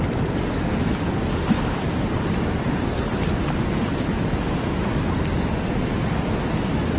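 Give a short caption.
Steady rushing noise of wind on the microphone and choppy water around a kayak.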